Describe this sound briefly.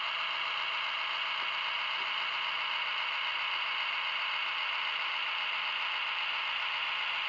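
HO-scale model train running along the track: the CSX MP15 locomotive model's motor and gears whirring, and its wheels and those of the covered hopper cars rattling on the rails.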